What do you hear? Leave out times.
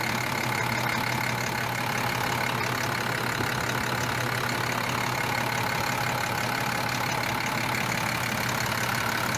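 International DT466 7.6-litre inline-six turbo diesel of a 2002 International 4900 truck idling steadily.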